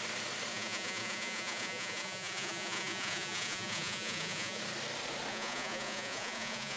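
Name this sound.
band sawmill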